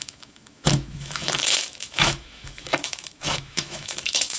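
Thick glue slime packed with marshmallow foam beads and chocolate-chip pieces being pressed and folded by hand, giving an irregular run of sticky crackles and bubble pops as air pockets burst.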